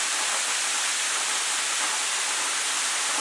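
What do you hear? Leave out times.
Waterfall spilling down a rock face and splashing onto the ledges and pool below: a steady, even hiss of falling water.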